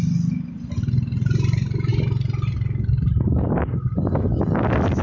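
Motorcycle engine running as it rides along, with wind buffeting the microphone from about halfway in.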